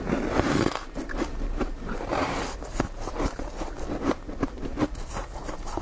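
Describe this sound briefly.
Close-miked crunching and chewing of freezer frost and soft ice: a dense, unbroken crackle of small crunches, with a spoon now and then scraping frost off the ice block.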